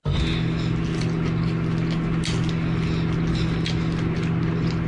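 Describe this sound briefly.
Steady low electrical hum of a running household appliance, with a few faint clicks.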